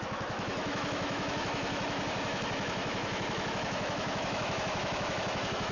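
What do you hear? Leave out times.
Riding lawn tractor's small engine running steadily and loud, its exhaust beating in a rapid, even pulse through a resonation chamber fitted at the rear.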